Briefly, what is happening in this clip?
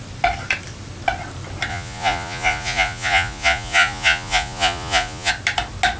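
Metal teaspoon clinking against the inside of a glass as salt is stirred into water.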